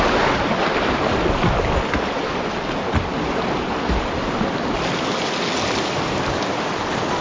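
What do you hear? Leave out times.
Whitewater river rapids rushing around a kayak, a steady loud rush of water with wind buffeting the microphone.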